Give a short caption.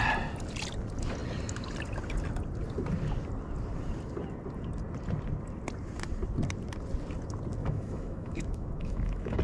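Scattered light knocks and clicks on a plastic fishing kayak as a just-landed lingcod is handled aboard.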